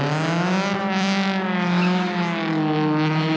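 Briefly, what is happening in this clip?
Drift car's engine revving up and dropping back again and again as the car slides, with the tyres squealing in bursts.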